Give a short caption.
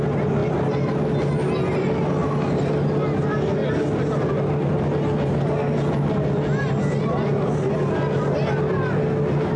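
Opel Kadett GSi rally car's engine idling steadily, with people talking over it.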